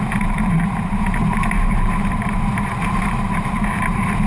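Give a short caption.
Rushing wind on the hang glider's microphone as it launches and flies.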